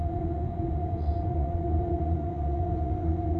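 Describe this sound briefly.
Freight train cab sound while running.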